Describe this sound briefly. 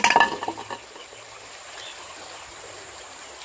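Scattered knocks and clicks of objects being handled.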